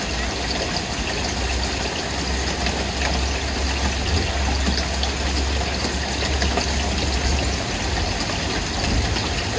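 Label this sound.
rain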